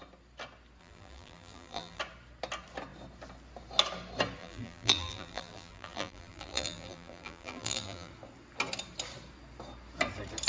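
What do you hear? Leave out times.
A wrench being worked back and forth on the exhaust bolts of a catalytic converter, giving many short, irregular metallic clicks and ticks.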